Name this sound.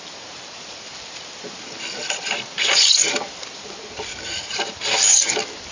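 hand plane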